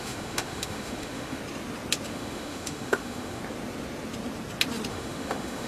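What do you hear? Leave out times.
Irregular sharp clicks of a knife cutting through raw cucumber and potatoes held in the hand, about ten in all, over a low steady background hum.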